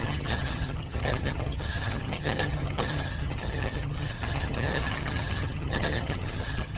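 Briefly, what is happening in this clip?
Mountain bike riding along a dirt trail: tyres rolling over the ground, with knocks and rattles from the bike over bumps, under heavy wind noise on the microphone. A thin, high, steady tone keeps coming and going.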